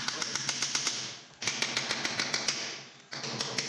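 Hammer driving small nails into an MDF door panel: quick light taps, about seven a second, in three runs with short pauses between them.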